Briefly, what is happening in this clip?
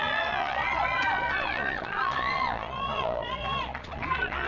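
Many children's high voices shouting and cheering together, overlapping so that no words come through.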